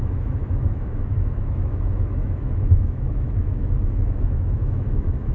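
Steady low road and engine rumble inside the cabin of a Hyundai SUV being driven, with no distinct events.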